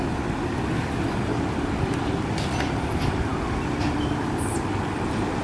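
Steady low rumble of outdoor background noise, with a few faint, short high ticks.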